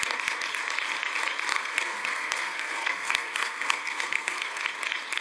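An audience of many people applauding: dense, steady clapping.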